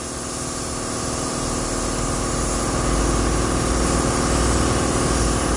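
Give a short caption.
Compressed air hissing steadily from a gravity-feed paint spray gun as paint is sprayed onto a bus panel.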